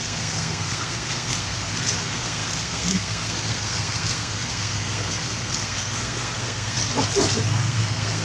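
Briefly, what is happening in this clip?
Steady rain falling on forest leaves and rock, an even hiss broken by the pattering of single heavy drops.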